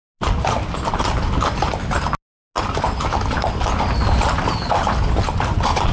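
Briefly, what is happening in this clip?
Hooves of several saddle horses clip-clopping at a walk on a dirt trail, an irregular run of many overlapping hoof clops.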